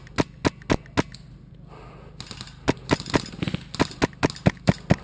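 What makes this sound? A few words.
airsoft gun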